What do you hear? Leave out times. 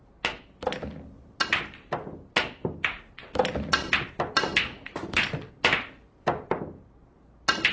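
Pool cue and billiard balls clacking on a pool table.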